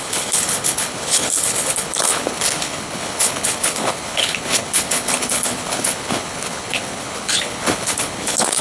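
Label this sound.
spray can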